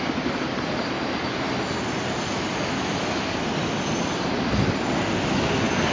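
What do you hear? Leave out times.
Tram running along its street track as it approaches, a steady rumble that grows gradually louder, with a few faint clicks early on.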